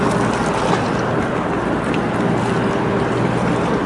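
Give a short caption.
Steady low drone of ship engines over an even haze of wind and water noise.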